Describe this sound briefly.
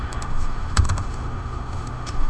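Typing on a computer keyboard: irregular runs of keystrokes with short pauses between them.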